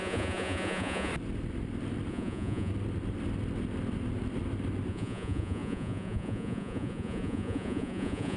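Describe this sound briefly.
Motorcycle riding at speed, heard from a camera mounted on the bike.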